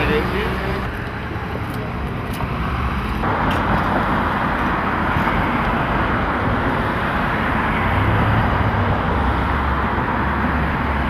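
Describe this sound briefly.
Steady city street noise: a wash of traffic with low rumble and indistinct voices.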